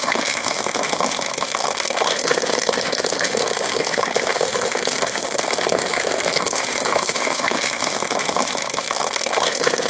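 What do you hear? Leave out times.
A thin stream of coffee pouring steadily into a porcelain cup, splashing into the coffee already in it.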